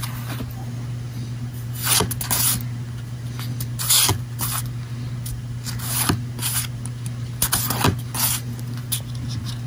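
Pokémon trading cards flipped through by hand, a card slid off the stack every second or two with short, faint swishes and snaps, over a steady low hum.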